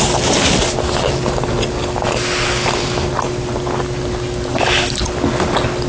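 Close-miked chewing of a mouthful of loaded carne asada fries: many soft wet clicks and smacks of the mouth. Near the start a paper napkin rustles as it is wiped across the lips, and a faint steady hum runs underneath.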